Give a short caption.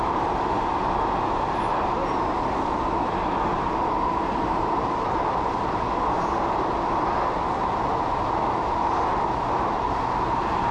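Singapore MRT train running between stations, heard from inside the passenger car: a steady rumble of wheels on rail with a steady whine running through it.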